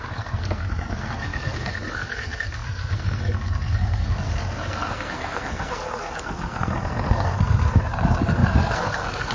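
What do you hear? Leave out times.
Outboard motor of a small fishing boat running steadily at low speed, a continuous low drone.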